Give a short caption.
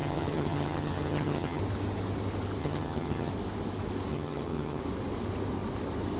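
Hot tub jets running: a steady low pump hum under continuous churning, rushing water.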